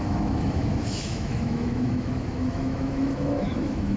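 City street traffic: motorbike and car engines running and passing, a steady rumble with engine hum that shifts in pitch, and a brief hiss about a second in.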